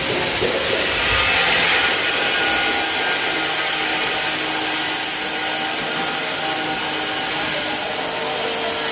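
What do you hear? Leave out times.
Electric angle grinder cutting ceramic floor tile.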